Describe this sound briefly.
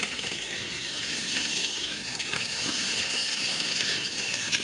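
Battery-operated toy Thomas the Tank Engine running on plastic track.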